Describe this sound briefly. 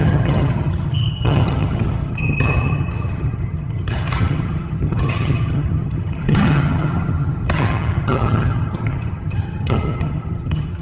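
Badminton rally: rackets striking the shuttlecock at irregular intervals, with shoes squeaking and footfalls on the wooden court floor.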